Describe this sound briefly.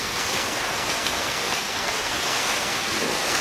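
Choppy sea and waves washing steadily, with wind noise on the microphone.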